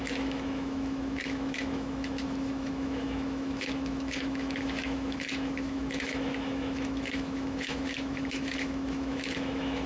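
GuoGuan YueXiao 3x3 speedcube being turned by hand: irregular plastic clicks and clacks as its layers turn and snap into place, coming in quick clusters, thickest in the middle, over a steady low hum.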